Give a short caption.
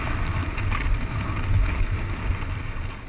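Mountain bike descending a rough dirt forest trail: a steady rumble of tyres on the ground and wind on the camera microphone, with sharp clacks from the bike over bumps.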